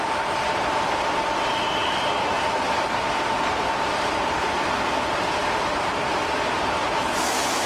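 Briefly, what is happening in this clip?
Metro train pulling into an underground station with a steady rumble.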